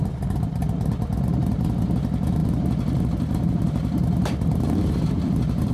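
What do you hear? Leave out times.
Motorcycle engine running steadily, its pitch wavering slightly.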